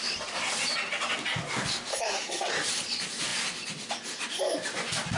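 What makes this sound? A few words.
baby laughter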